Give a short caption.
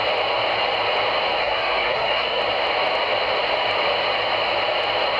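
CRE 8900 CB radio receiver on channel 22 putting out a steady hiss of static from its speaker, with no voice coming through.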